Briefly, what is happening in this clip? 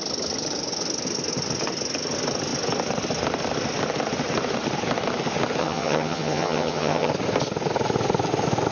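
Gauge 1 live-steam model locomotives running past on garden track: a rapid, rhythmic chuffing and clatter of wheels on rails, with a steady high hiss over it.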